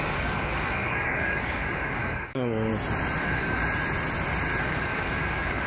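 Steady background noise of an outdoor phone recording, broken by a short drop about two seconds in, with a brief voice just after it.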